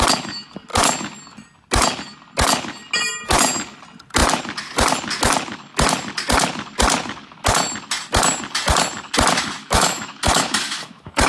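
A rapid string of about twenty gunshots from a long gun, roughly two a second, in a multigun stage run. Steel targets ring after some of the hits.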